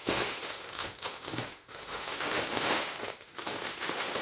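Packaging crinkling and rustling as it is handled and put away, in irregular bursts with a couple of short pauses.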